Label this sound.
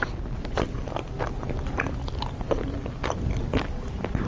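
chewing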